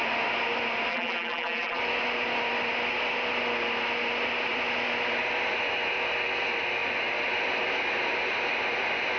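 Countertop blender running steadily, blending buttermilk, strawberries and sugar into lassi: an even whirring hum.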